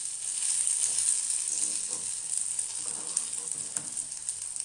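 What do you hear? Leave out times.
Food sizzling in hot oil in a pan, stirred with scraping strokes.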